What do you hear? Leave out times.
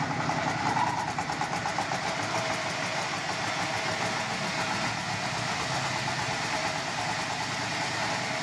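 Small stationary engine running steadily, belt-driving a band sawmill as a log is sawn.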